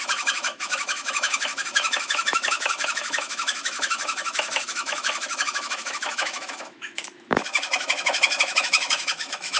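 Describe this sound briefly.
Wood being worked with an abrasive hand tool: fast, even rasping strokes in long runs, broken by three short pauses.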